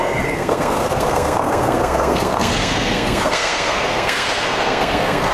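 Inline roller hockey play: skate wheels rolling on the rink floor, with scattered clacks and knocks of sticks and puck. A short steady high tone sounds for under a second at the start.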